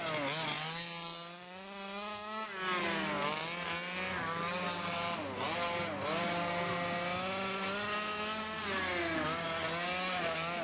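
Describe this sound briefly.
The two-stroke gas engine of a 1/5-scale HPI Baja RC car, revved hard and let off again and again as it laps, so the engine note keeps climbing and falling.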